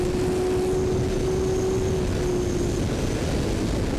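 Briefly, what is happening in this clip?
Kawasaki ZX-10R's inline-four engine launching hard from a standstill.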